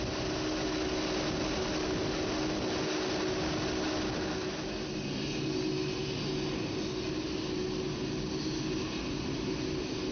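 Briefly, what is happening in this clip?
Jet engines of a Boeing 747-400 running, a steady roar with a high whine.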